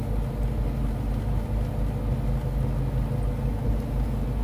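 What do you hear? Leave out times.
A car driving on a wet road, heard from inside the cabin: a steady low rumble of engine and road noise.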